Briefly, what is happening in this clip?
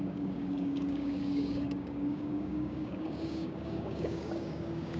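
River flowing, with a distant engine droning over it, its pitch rising slowly.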